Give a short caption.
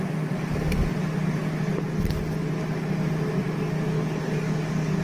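Steady low mechanical hum throughout.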